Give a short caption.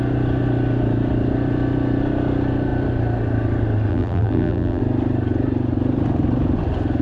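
Yamaha XT250's air-cooled single-cylinder four-stroke engine running steadily while the bike is ridden at low speed. Its note dips and picks up again a few times as the throttle eases off and opens.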